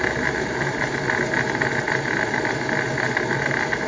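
Bachmann OO gauge model of a GWR 4575 class Prairie tank running steadily in reverse on its track: a continuous whir from the motor and gearing, with the wheels rolling on the rails.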